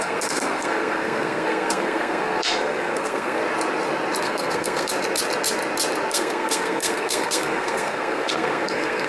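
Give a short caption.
Light plastic clicks from a plastic sprayer pen being handled.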